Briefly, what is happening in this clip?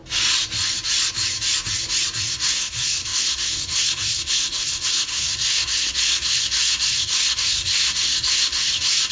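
Atoma #140 diamond plate scraped back and forth over a wet Naniwa Chosera #400 whetstone to flatten it, in long runs of rapid, even strokes with short pauses between.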